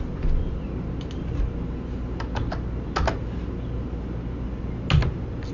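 Computer keyboard keys clicking in a few scattered presses, the loudest about five seconds in, over a low steady hum.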